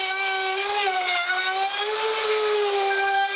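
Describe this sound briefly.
DeWalt compact router starting up and running at full speed with a high, steady whine as it is pushed along a router sled to flatten wooden planks, its pitch dipping briefly a few times under load.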